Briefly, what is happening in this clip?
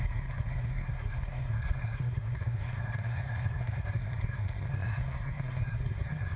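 Motorcycle cruising at steady road speed: engine running and wind rushing over a fender-mounted action camera, making a constant, heavy low rumble with no change in throttle.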